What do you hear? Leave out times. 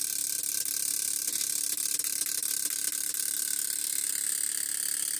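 A steady mechanical hum with a high hiss, holding the same few pitches without change.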